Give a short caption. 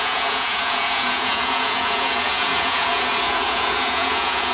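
Homemade wet sandblasting (vapor blasting) cabinet running: a steady hiss of compressed air driving a water and glass-bead spray against a Yamaha Nouvo motorcycle crankcase, over a low steady hum.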